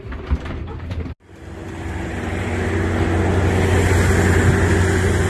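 Engine noise on an airport apron: a steady rumble with a low hum, starting after a sudden cut about a second in, building to its loudest a little past the middle and easing slightly near the end. Before the cut, softer shuffling ambience.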